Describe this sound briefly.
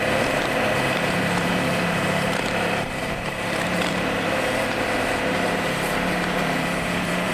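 Mahindra 1626 compact tractor's diesel engine running steadily while working in the clay.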